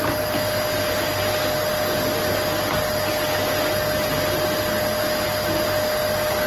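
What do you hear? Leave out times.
Canister vacuum cleaner running steadily, a constant whine over its airflow noise.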